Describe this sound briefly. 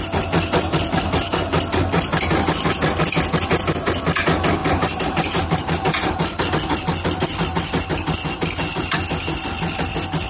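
CNY E900 embroidery machine stitching on a test run, its needle-bar mechanism and belt-driven handwheel clattering in a fast, even rhythm.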